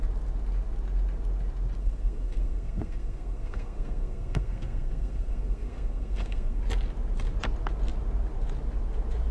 snowflakes, paper, cars sliding on nearby street, snowplough, passers by, steps ...
Slovenia, 16 January